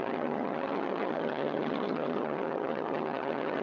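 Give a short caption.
Film sound of a propeller warplane's engine droning loudly in a steady, dense roar.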